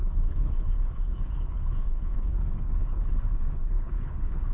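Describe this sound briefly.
Steady low rumble of road and engine noise inside a moving car's cabin at highway speed.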